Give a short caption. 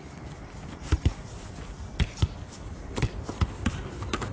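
Football kicked against a brick wall and rebounding.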